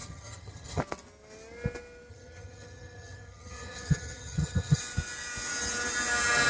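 Motor of a radio-controlled model airplane in flight, a steady buzzing whine that is faint at first and grows steadily louder over the second half as the plane comes in and passes overhead.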